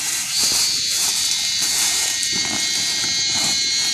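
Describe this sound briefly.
Dense insect chorus, many steady shrill tones held together, with irregular rustling and crackling of dry grass being handled and bundled.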